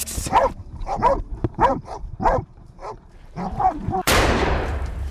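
Pig dogs barking over and over at a bailed wild boar, then a single rifle shot about three and a half seconds in that rings out and fades over about a second.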